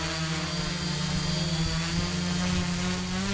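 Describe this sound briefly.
Electric motors and propellers of a small drone in flight: a steady whine whose pitch keeps drifting up and down as the motors change speed, with a thin high tone held underneath.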